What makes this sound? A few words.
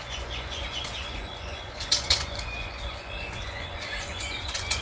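goose pecking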